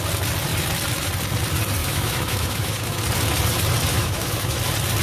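Steady low roar of a gas burner firing under a large cast-iron kettle-corn kettle, with an even hiss on top.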